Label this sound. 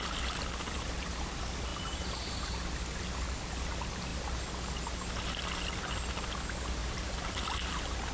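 bathing bird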